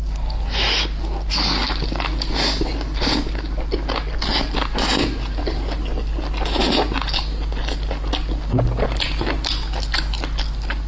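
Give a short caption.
Close-miked eating: a person biting and chewing crisp battered fried food and soft flatbread wraps, with frequent irregular crunches and crackles and wet chewing.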